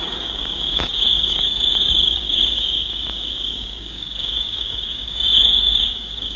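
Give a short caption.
A steady high chirring of crickets with a few faint clicks.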